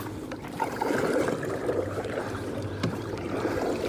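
Water sloshing and splashing against a canoe, mixed with muffled rubbing and a few light knocks.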